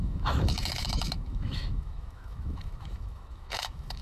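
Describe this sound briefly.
Cheap spinning reel being cranked, giving a rapid rattling clicking in short bursts.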